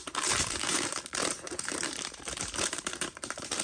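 Silver foil blind-box bag crinkling in the hands as it is worked open, a continuous run of sharp crackles.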